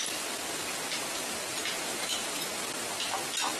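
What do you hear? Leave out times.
Small, irregular metallic clicks as a retaining screw is started by hand into the brake coil assembly of a Demag ZBV hoist motor; about ten light ticks.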